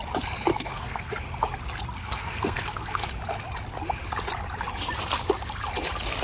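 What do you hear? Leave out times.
Small creek trickling over a little cascade. After a cut the water is fainter.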